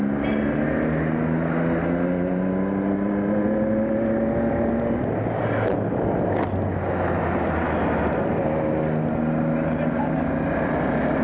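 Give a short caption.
Motorcycle engine heard from on board in traffic.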